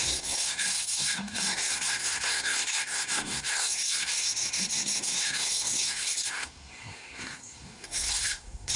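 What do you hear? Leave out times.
Steel cleaver blade being stroked on a whetstone: a rasping scrape.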